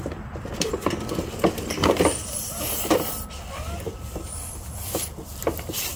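Hollow plastic knocks, clicks and scrapes as the bed of a plastic toy dump truck is handled and tipped up, over a steady low rumble.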